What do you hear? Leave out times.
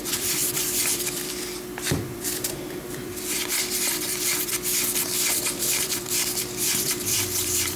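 Baseball cards being flicked through by hand, sliding off one stack onto another in a run of quick papery clicks.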